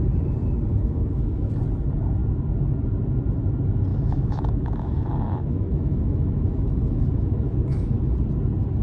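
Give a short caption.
Steady low rumble of a car driving along a road, heard from inside the cabin.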